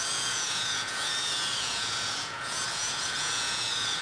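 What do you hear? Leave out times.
Servo motors in a 3D-printed InMoov robot's abdomen whining as they drive its worm gears to move the torso.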